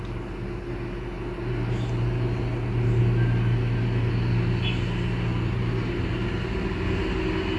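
A steady low mechanical hum, like a motor running, that grows louder about one and a half seconds in and then holds steady.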